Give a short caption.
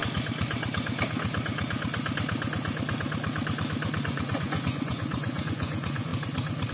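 Two-wheel hand tractor's engine running steadily, a rapid even firing beat with no pauses.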